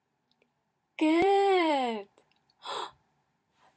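A woman's drawn-out, wordless vocal exclamation, about a second long, its pitch rising and then falling, with a sharp click near its start. A short breathy exhale follows about a second later.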